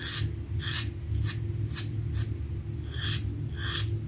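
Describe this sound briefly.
Wet-shaving strokes on stubbled, lathered skin.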